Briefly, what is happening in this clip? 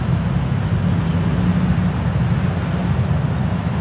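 Diesel locomotive running with a steady low rumble.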